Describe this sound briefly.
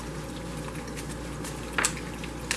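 Steady trickle and bubbling of a small tabletop water fountain, with a few light clicks as tarot cards are drawn from the deck and laid down.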